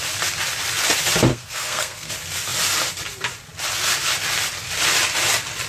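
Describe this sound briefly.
Bubble wrap and tissue paper rustling and crinkling as a package is unwrapped by hand.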